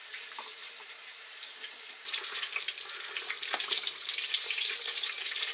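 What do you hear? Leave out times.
A slab of pork frying in hot oil in a wok: a steady sizzle full of crackling spatters.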